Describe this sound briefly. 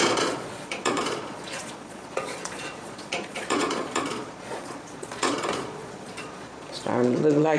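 Wooden spoon stirring thick bean chili in an enameled Dutch oven.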